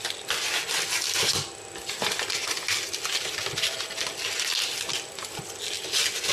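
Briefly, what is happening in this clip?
A dry nori sheet crinkling and crackling, with a bamboo sushi mat rustling and clicking, as a rice-filled nori packet is folded and pressed by hand.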